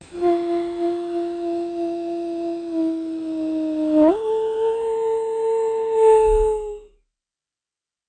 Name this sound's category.
Sound effects > Human sounds and actions